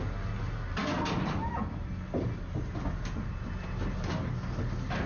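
Knocks and clanks from a metal livestock trailer as cattle move inside it and its gate is handled, over a steady low engine hum. The loudest clatter comes about half a second in, with single knocks after it.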